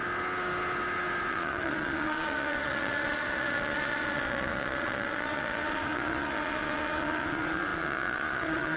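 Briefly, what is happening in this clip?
Superbike engine heard from onboard while racing.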